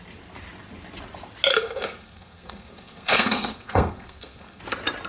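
Kitchen things being handled and set down on a stone countertop: a metal teaspoon, a glass jar and dishes make a few separate clinks and knocks, the loudest about three seconds in, then a few small clicks near the end.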